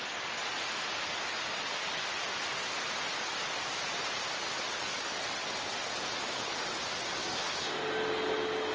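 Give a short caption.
Walk-behind concrete floor saw cutting wet concrete: a loud, steady noise of its engine and diamond blade.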